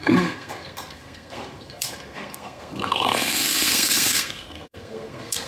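A man drawing on a pod vape: a steady airy hiss lasting about a second and a half, then a softer breathy hiss near the end as he blows out the vapour. Two short clicks come before and after the draw.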